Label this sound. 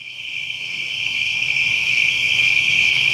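cricket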